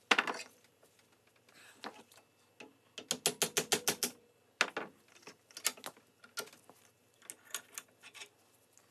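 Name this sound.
hand rubbing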